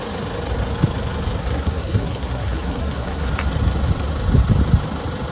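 Nissan Elgrand's QD32ETI four-cylinder turbo diesel idling with a steady low rumble, with a few louder low thumps about four and a half seconds in.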